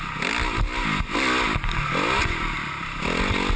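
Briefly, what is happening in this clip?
Honda CRF250R dirt bike's single-cylinder four-stroke engine revving up and down again and again, its pitch rising and falling through the gears while being ridden hard around a motocross track. Wind rushes over the microphone, with sharp knocks from the bike hitting bumps.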